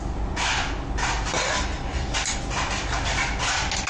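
A spoon scraping and clinking against a bowl, about half a dozen short rasping strokes, as a pinch of salt goes into the beaten egg and sugar.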